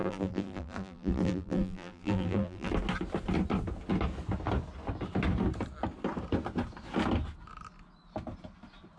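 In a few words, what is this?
plastic handling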